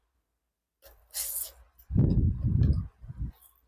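Close-miked eating sounds from someone chewing battered fried tempeh: a short sniff of breath, then a second of loud, muffled chewing and a brief last chew.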